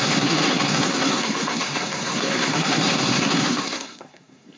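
Electric-driven Singer 66 sewing machine stitching steadily through four layers of garment leather, two of them extra thick, with a fast even rhythm of needle strokes. It stops about three and a half seconds in, leaving a near-silent pause with a few faint clicks.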